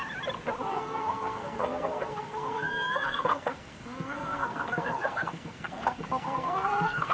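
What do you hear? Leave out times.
A flock of hens clucking while they feed, many short calls overlapping continuously.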